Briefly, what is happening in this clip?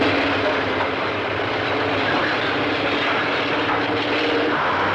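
Heavy diesel earthmoving machinery working.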